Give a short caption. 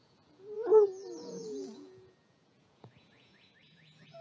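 Grey wolves and their pups making short whining, moaning calls.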